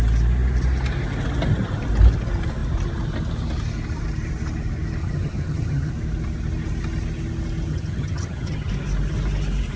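BMW car driving slowly over a bumpy grass track, heard from inside the cabin: a steady low engine and tyre rumble, with one loud thump about two seconds in.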